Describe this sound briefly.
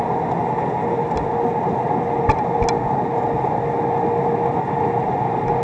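Steady, muffled underwater noise heard through a sealed action-camera housing.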